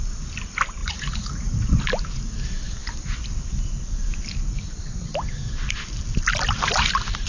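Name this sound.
water splashing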